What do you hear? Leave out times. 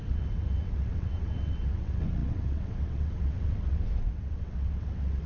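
Volvo B9R multi-axle coach's diesel engine and road noise droning steadily, heard from inside the bus.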